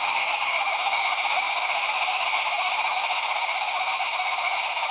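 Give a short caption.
Jensen 20G model steam engine running steadily, with its belt transmission driving a model beam water pump. It makes an even, continuous mechanical running noise with no distinct beat and no pauses.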